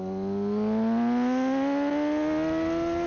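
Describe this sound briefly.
Yamaha YZF-R1 sportbike's inline-four engine, heard from on board over wind rush. The revs hold low.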